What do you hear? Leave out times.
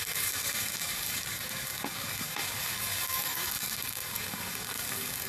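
Egg-and-flour paratha batter sizzling in hot oil as it is ladled onto a black iron griddle (tawa) and spread into a round.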